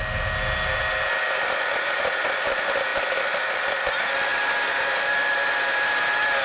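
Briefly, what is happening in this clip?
Atlas 40V battery electric chainsaw running and cutting through palo verde branches, its motor giving a steady whine.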